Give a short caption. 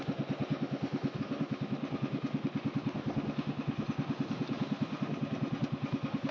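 Outboard-style engine of a small outrigger fishing boat running steadily.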